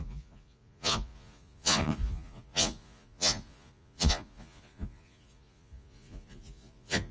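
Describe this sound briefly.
Fingers poking, pressing and squeezing a thick slime, giving sharp pops and clicks at irregular intervals, some much louder than others.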